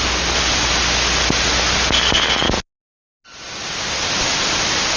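Steady hiss from old videotape playback with no programme sound. A little past a second in come a few sharp clicks and a short high tone, then the sound cuts out completely for about half a second before the hiss fades back in.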